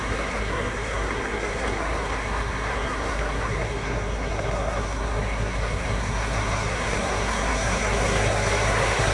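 John Deere 6400 tractor's diesel engine idling steadily, growing slightly louder over the last few seconds.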